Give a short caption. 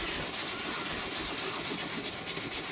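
Toothbrush bristles scrubbing foaming leather cleaner into a leather car seat in small circles, a steady soft rubbing hiss as ingrained dirt is lifted from the creases.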